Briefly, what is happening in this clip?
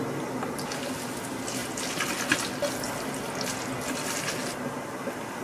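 Wooden chopsticks tossing sauce-coated noodles in a ceramic bowl.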